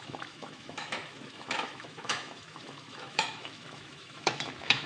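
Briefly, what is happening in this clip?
Chicken tinola broth bubbling in a metal pot.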